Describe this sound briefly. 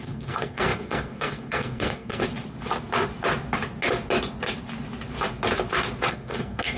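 Tarot deck being shuffled by hand.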